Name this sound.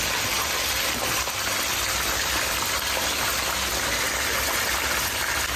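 frying meat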